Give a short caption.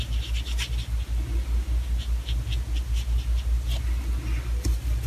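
Water brush tip scratching and tapping on watercolour cardstock in two quick clusters of short strokes, with a few scattered ticks later, over a steady low hum.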